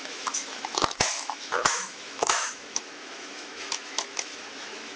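Clear plastic takeaway containers being handled: a run of sharp clicks and crinkles as the lids are pressed on and the containers are set down and stacked, then a few lighter clicks. A steady hiss lies underneath.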